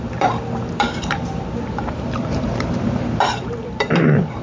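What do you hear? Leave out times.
Eating utensils clinking and scraping against a bowl, half a dozen sharp knocks as the last of a bowl of noodles is eaten, over steady restaurant hum.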